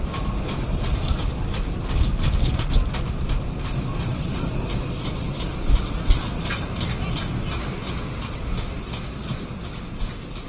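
Train carriage of the North Borneo Railway steam train rolling along the track: a steady low rumble of the wheels with clicking over the rails, heard through an open carriage window. Two sharper knocks about six seconds in.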